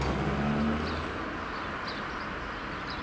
Berlin: Vermessungspunkt Maybachufer / Bürknerstraße - Klangvermessung Kreuzkölln ::: 28.04.2011 ::: 09:40
Berlin, Germany, 28 April 2011, 09:40